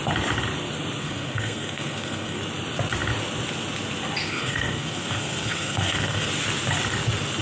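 Chopped onions and spice powder sizzling in a little oil in a nonstick wok, stirred with a wooden spatula that scrapes and knocks against the pan now and then.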